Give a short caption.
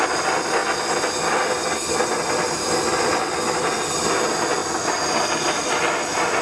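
Handheld gas torch with a wire-caged diffuser head burning steadily as it is played over tortillas on a griddle: a constant hissing rush of flame.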